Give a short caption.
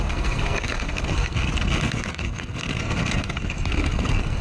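Bass boat running at speed under its Mercury OptiMax 150 two-stroke outboard: a steady loud rush of engine, wind and water.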